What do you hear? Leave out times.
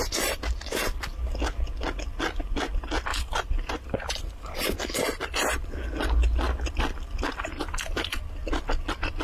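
Close-miked eating: noodles slurped from broth and chewed, with many short sharp clicks and scrapes of chopsticks against the glass bowl.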